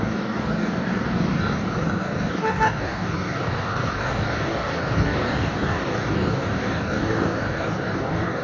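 Steady motorcycle riding noise, engine and wind, with a short vehicle horn beep about two and a half seconds in.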